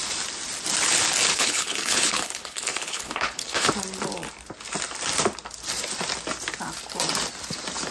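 Plastic shopping bags and food packaging crinkling and rustling as groceries are lifted out and handled. Two sharp knocks about half a second apart come around three and a half seconds in.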